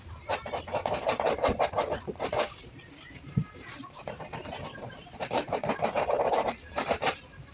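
Paintbrush dabbing and scrubbing paint onto a canvas: two faint runs of quick strokes, one starting about half a second in and another around five and a half seconds in.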